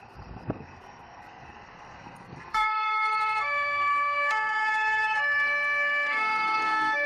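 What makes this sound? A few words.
fire engine siren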